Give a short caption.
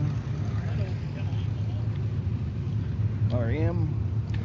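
Outdoor background of a steady low rumble.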